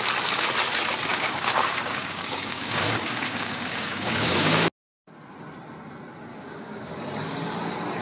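1992 Toyota 4Runner driving through mud: a loud, steady rushing noise of the tyres in mud and wind on the microphone held out beside the front wheel, which cuts off suddenly about four and a half seconds in. After the cut, the truck's engine runs more quietly, heard from inside the cab.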